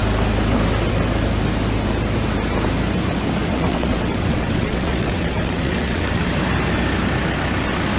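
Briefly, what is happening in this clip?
Steady high-pitched insect chorus running without a break, over a constant low rumble.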